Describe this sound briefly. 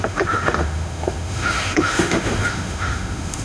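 Hands working behind a plastic wheel-well liner make scattered clicks, knocks and rustles.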